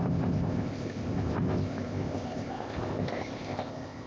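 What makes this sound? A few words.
freight train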